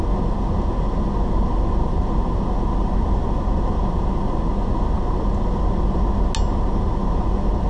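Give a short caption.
Steady low rumble inside the cabin of a car standing at a junction with its engine idling.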